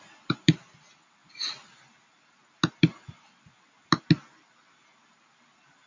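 Computer mouse buttons clicking in quick pairs, three times over a few seconds, after a brief hiss at the start.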